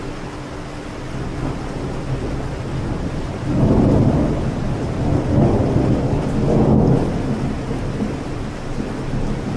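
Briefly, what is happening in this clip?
Steady city rain with distant thunder.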